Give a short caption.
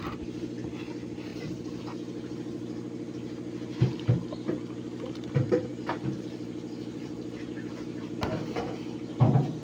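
An electric JML juicer's motor humming steadily, with short clinks and knocks of glassware here and there and juice being poured into glasses.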